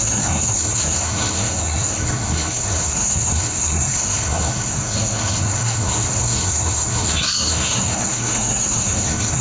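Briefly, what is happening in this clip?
Steady high-pitched insect chorus over faint scratching and rustling of dogs digging in dry leaf litter.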